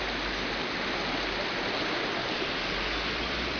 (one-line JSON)
{"date": "2011-07-11 16:07:00", "description": "The border river Our here recorded under a bridge on a warm summer evening.\nUntereisenbach, Our\nDer Grenzfluss Our hier aufgenommen unter einer Brücke an einem warmen Sommerabend.\nUntereisenbach, Our\nLa rivière frontalière Our enregistrée ici sous un pont, un chaud soir d’hiver.\nProject - Klangraum Our - topographic field recordings, sound objects and social ambiences", "latitude": "50.00", "longitude": "6.15", "timezone": "Europe/Berlin"}